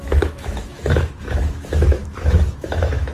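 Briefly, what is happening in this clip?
Miniature dachshund licking its front paw, close to the microphone.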